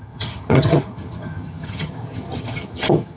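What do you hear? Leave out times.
Kitchen handling sounds: rubbing, clattering and knocking of utensils and containers in irregular stretches.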